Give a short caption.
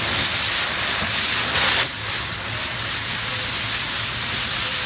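Two ball-type smoke bombs hissing as they vent smoke.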